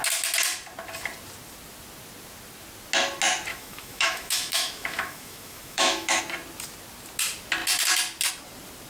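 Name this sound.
torque wrench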